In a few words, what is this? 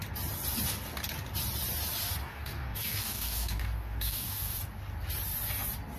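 spray can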